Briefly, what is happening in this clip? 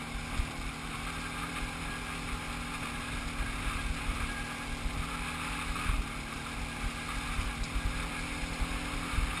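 Quad ATV engine running under way on a gravel track, its pitch stepping up and down a few times with the throttle.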